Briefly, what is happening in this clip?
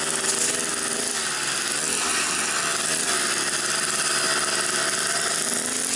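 Brush cutter engine fitted with a moped's stock muffler, running under load while cutting grass, its speed rising and falling several times. The exhaust is quite quiet.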